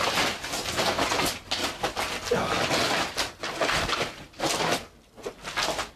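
Footsteps crunching and scraping over rubble and debris in a derelict building, a run of loud gritty bursts that fades away near the end.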